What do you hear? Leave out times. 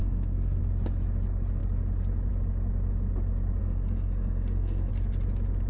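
Steady low rumble of a semi-truck's engine and road noise inside the moving cab.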